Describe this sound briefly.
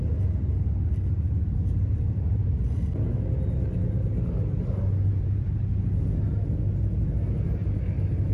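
Several modified cars' engines and exhausts running loud as they drive slowly past one after another, the revs rising and falling.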